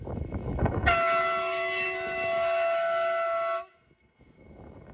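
Locomotive horn sounding one long, loud blast of about three seconds that cuts off sharply, over the rumble of a train on the track.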